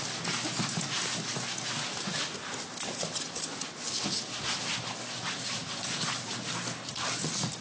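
Bull terrier puppy's claws clicking and pattering irregularly on a hardwood floor as it runs about.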